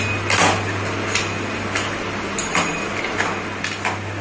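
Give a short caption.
Stainless steel screw-type sev maker being closed: its lid and threaded plunger rod give a string of irregular sharp metal clicks as they are fitted and screwed down.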